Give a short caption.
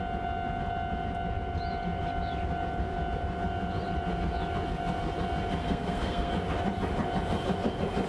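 C58 steam locomotive.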